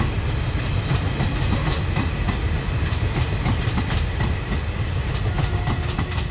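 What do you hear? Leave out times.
A long passenger train's blue coaches rumbling past, their wheels clattering over the rail joints in a steady clickety-clack.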